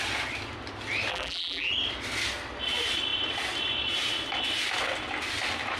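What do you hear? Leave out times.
Grass broom sweeping a concrete yard in repeated short swishing strokes, with birds chirping.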